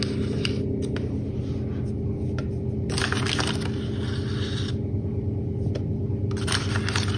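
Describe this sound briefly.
A bag of corn starch crinkling as it is unwrapped and handled, with a spoon scraping as starch is scooped into a kitchen robot's steel mixing bowl.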